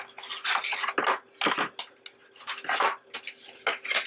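Stiff printed photo cards and a paper sleeve rustling and sliding against each other, with short scrapes and light taps of card on card as the photo set is handled and boxed.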